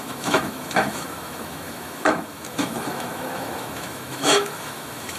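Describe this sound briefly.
Tin snips cutting the sheet-steel body panel of a vehicle's front guard to enlarge a hole.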